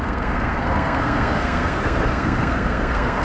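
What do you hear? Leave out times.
City street traffic noise.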